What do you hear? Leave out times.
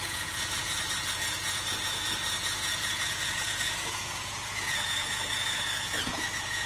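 Hurricane Spin Scrubber's cordless motor and gearbox running with a steady high whine and gear rattle while its spinning brush head scrubs a ceramic sink; the whine wavers slightly in pitch and level as the brush works.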